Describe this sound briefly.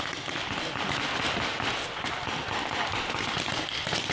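Paintball markers firing.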